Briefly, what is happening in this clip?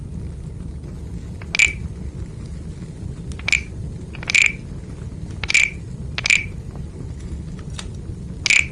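Small wooden frog guiro played with its stick: eight short, separate croaks at uneven intervals, each brief and bright.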